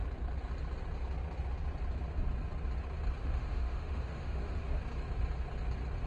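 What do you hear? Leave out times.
Parked fire engines' diesel engines idling, a steady low rumble.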